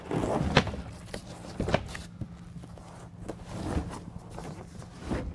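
BedRug Impact foam bed liner being set down into a pickup's bed and shifted into place: about half a dozen soft thumps and scuffs, spread out, with light rustling between them.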